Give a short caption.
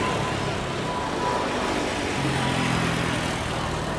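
Airbus A320 jet engines during landing and touchdown: steady jet noise with a high whine that slowly falls in pitch.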